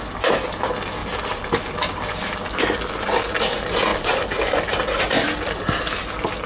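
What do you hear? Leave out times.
Kitchen scissors snipping open a sauce packet, with the packet crinkling and scattered small clicks and knocks.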